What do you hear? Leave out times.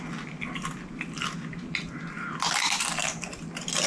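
Close-up crunching and chewing of tortilla chips: a string of small crisp crackles.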